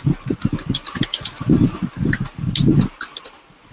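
Typing on a computer keyboard: a quick, irregular run of key clicks that stops shortly before the end.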